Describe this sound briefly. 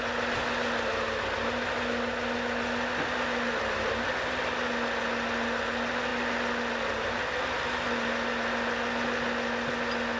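Scania R650 timber truck's V8 diesel running steadily while it drives the Palfinger timber crane's hydraulics, a constant droning hum with a steady pitch.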